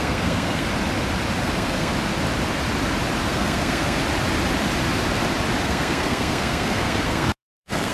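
Whitewater rapids on a river running high in flood: a steady rushing roar of water. Near the end it cuts out for about a third of a second, then resumes.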